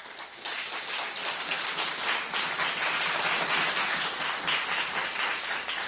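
Audience applauding: dense clapping that starts at once, swells over the first couple of seconds and slowly dies away near the end.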